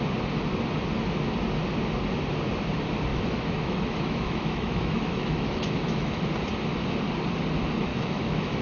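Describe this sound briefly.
Steady low rumble of an Airbus A320's engines and rolling wheels, heard inside the passenger cabin as the airliner moves along the ground.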